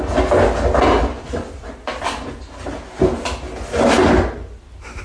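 A cardboard box scraping and rustling in irregular bursts as a cat pushes its head and paw into it, then a thump near the end.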